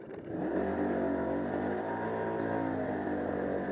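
Motorcycle engine picking up revs about half a second in and then running steadily under throttle, heard from the rider's seat.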